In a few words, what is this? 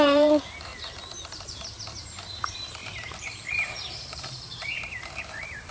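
voice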